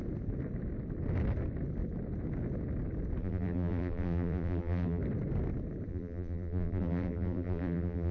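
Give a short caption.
Mountain bike rolling fast down a dirt forest trail, heard from a helmet camera: wind buffeting the microphone over a constant rumble of tyres on dirt.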